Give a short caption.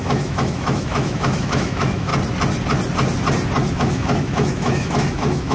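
Burr Oak FP3 100-ton fin press running at production speed.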